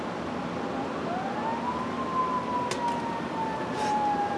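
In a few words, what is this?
siren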